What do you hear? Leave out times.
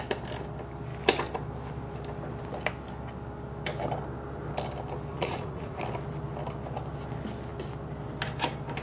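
Hand ratchet tightening M6 mounting screws down into a metal rack plate: scattered metallic clicks and ticks of the ratchet and of the tool knocking the plate.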